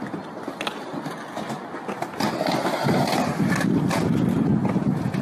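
Skateboard wheels rolling on a halfpipe ramp, a low rumble that grows louder about halfway through. There is a sharp clack of the board about two and a half seconds in and a few lighter knocks.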